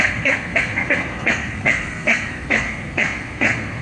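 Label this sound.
duck call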